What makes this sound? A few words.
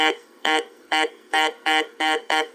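metal detector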